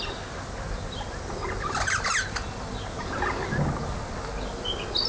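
Eastern rosella chattering faintly: a few soft high chirps, a quick run of chatter notes about halfway through, and a couple of short high whistled notes near the end.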